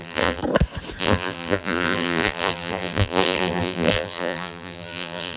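Handling noise from a phone held in the hand: scattered sharp clicks and knocks as fingers shift and grip on the bare phone body, the loudest about four seconds in.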